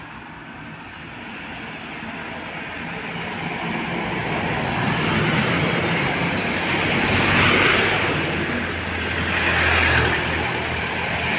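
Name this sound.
bus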